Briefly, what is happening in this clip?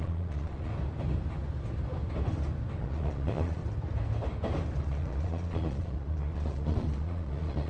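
Inside a moving train carriage: a steady low rumble of wheels on rail, with irregular clicks and creaks from the wheels and carriage.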